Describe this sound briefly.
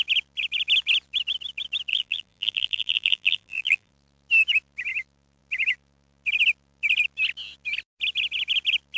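A bird singing over and over: short chirps and fast trilled phrases at about the same high pitch, with brief pauses between them.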